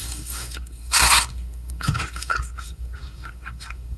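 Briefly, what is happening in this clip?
Vinyl mesh fabric being handled and clipped on a cutting mat: light scraping and rustling, with four louder brief rustles.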